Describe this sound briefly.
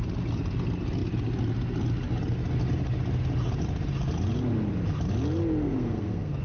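El Camino's engine running on its newly installed Holley EFI, idling steadily and running a lot better after a change to the EFI setup.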